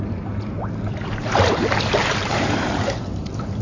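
Seawater splashing and streaming off as a clump of oysters is lifted out of the shallow sea, loudest for about a second and a half in the middle, over a steady low hum.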